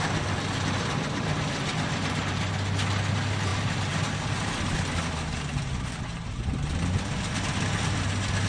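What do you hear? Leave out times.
Kubota DC-70 rice combine harvester running while it cuts rice.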